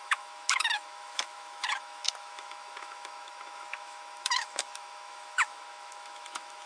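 Small clicks, taps and a few short scrapes from plastic and metal parts being handled as a power window motor's replacement gear is tried in its housing, with a pick in hand. A faint steady hum runs underneath.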